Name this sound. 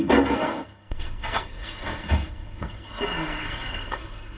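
knocks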